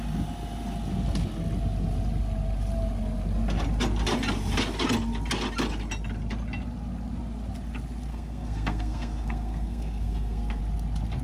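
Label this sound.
excavator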